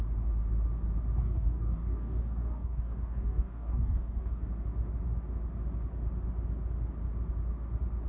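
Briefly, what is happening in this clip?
Renault Clio IV's 1.5 dCi diesel engine and tyre and road noise, heard from inside the cabin while driving, as a steady low rumble.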